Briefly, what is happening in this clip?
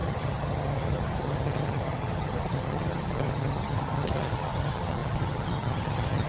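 Outdoor ambience.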